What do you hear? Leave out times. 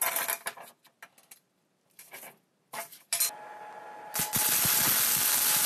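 Wire-feed (MIG) welder welding steel plate and tube.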